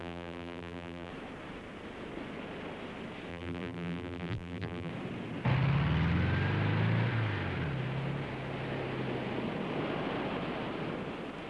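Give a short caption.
Surf washing and breaking in a steady rush.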